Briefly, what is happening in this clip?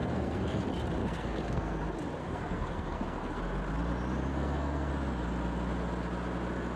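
Tractor engine running as it drives up, over a steady rushing noise.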